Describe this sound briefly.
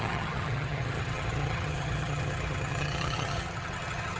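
Swaraj 735 FE tractor's three-cylinder diesel engine idling steadily, its pitch lifting briefly a couple of times.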